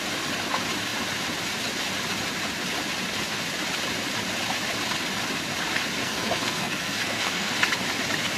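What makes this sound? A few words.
rushing noise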